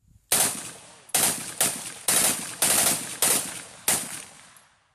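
Short-barrelled M16 with a 7-inch barrel firing a full-auto burst, heard slowed down: about eight loud shots roughly half a second apart, each a sharp crack trailing off.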